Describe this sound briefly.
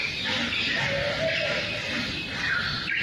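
Birds chirping and calling in short, quick phrases over a faint background hum of the waking city.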